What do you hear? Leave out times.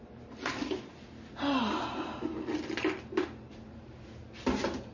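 Knocks and clatter of plastic containers being moved about and pulled out of a low kitchen cabinet.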